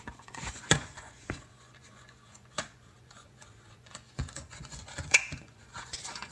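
Scattered plastic clicks and scratching as the snap-fit plastic housing of a Bosch dishwasher control unit is pried open by hand. The sharpest snaps come about half a second in and again about five seconds in.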